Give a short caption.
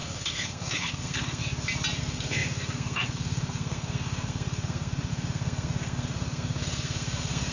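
Beef, cabbage and tomato stir-frying in a large wok: a steady sizzle with a metal spatula repeatedly scraping and clacking against the wok.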